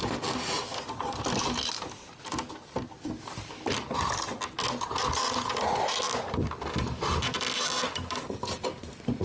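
Yellow sheathed electrical cable being pulled by hand through holes drilled in wooden studs, its plastic jacket scraping and rubbing against the wood and the back of the drywall, with frequent small knocks as it is tugged and shifted.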